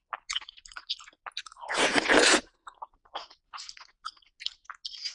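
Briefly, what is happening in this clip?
A person chewing and crunching food close to a clip-on microphone, in irregular bites with a few louder bursts.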